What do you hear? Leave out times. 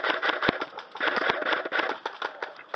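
Airsoft electric rifles firing on full auto.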